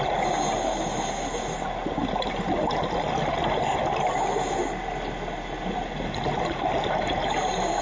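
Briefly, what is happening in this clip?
Scuba regulator breathing underwater, heard through the camera housing.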